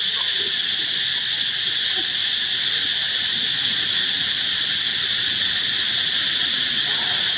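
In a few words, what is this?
insects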